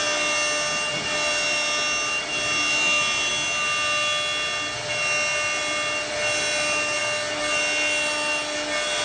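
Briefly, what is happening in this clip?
CNC router spindle running at a steady high whine as its bit carves a floral relief into a wooden door panel, with the rasping of the bit cutting the wood.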